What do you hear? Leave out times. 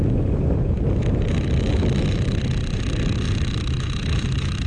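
Wind buffeting the microphone over the low, steady rumble of a moving vehicle on the road.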